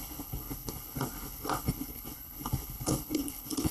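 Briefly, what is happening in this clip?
Small tool-on-metal clicks and light taps from a precision screwdriver and tweezers working tiny screws and brackets inside an opened iPhone. They come at irregular intervals.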